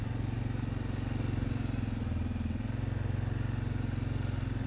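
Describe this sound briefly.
An ATV's engine running steadily, a low drone, as the quad rides along a trail.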